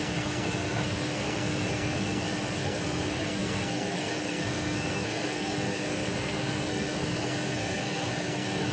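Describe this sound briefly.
Steady, unchanging running noise of aircraft power machinery beside a parked Fokker 100 airliner, with one constant hum under a wide rushing sound.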